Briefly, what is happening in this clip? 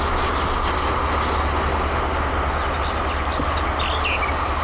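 Diesel locomotive in NIAG livery passing by light.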